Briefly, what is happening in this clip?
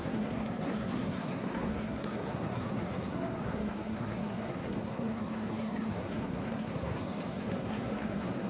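Steady trickle of running water, with a constant low hum underneath.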